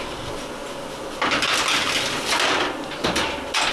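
Metal baking tray clattering against the oven rack as the next batch of scones goes into the oven: scraping and several sharp knocks in the second half.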